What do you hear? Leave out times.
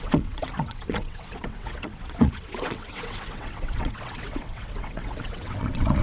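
River water rushing and gurgling against a kayak moving downstream, with a low rumble. It is quieter for the first part.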